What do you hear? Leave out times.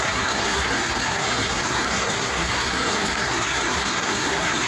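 Massey Ferguson 260 Turbo tractor's diesel engine running steadily close by.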